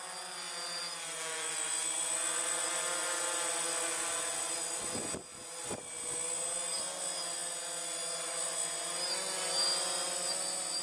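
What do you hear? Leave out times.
DJI Phantom FC40 quadcopter's electric motors and propellers buzzing steadily as it hovers close by, the pitch wavering slightly as the motors adjust.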